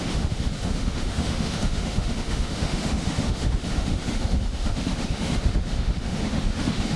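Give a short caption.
Wind buffeting the microphone at an open carriage window, over the steady running of a train hauled by BR Standard Class 5 4-6-0 steam locomotive No. 73096.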